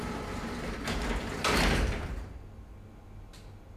Braunschweig Amtsgericht, Schleuse, rec 2004